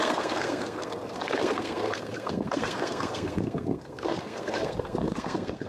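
Water lapping and splashing against a small one-man pontoon boat in irregular bursts, with wind gusting on the microphone.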